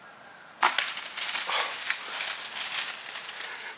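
A compound bow shot about a second in, a single sharp snap, followed by a few seconds of deer crashing away through dry leaves and brush.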